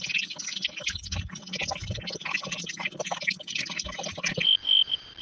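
A dense chorus of short clicking, croaking calls from frogs and insects, with a high, pulsing insect chirp repeating near the end.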